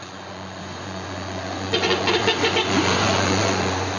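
A cargo truck's engine drone growing louder as the truck approaches and passes close by. About two seconds in, its horn sounds a quick run of short toots.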